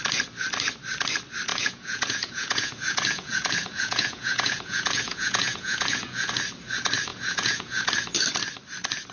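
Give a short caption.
Four-column reversing model steam engine running steadily in reverse on low-pressure air of about 2.5 psi, each stroke giving a short beat in an even, rapid rhythm. It makes a little more noise in this direction.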